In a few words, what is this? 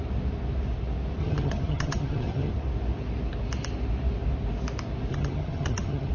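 remote control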